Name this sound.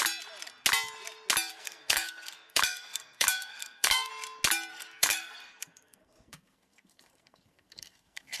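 gunshot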